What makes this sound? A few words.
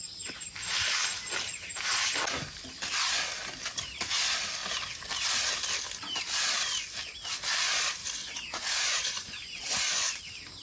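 chicks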